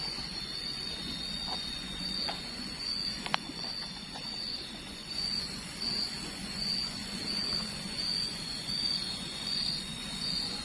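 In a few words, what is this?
insects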